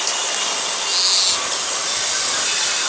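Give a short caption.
Steady outdoor background hiss on a rooftop.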